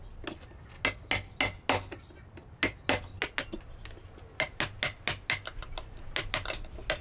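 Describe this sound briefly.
Wooden mallet striking a steel chisel as it chops into a hardwood block to cut a joint.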